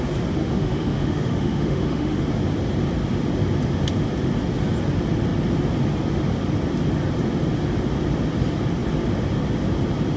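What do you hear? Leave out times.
Steady cabin noise of an airliner in cruise, heard from a window seat: an even, deep rush of engines and airflow that holds level throughout.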